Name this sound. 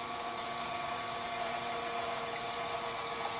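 electric motor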